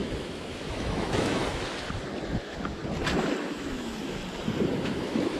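Small surf waves washing up onto a sandy beach, rising and falling, with wind buffeting the microphone. A few light clicks sound around the middle.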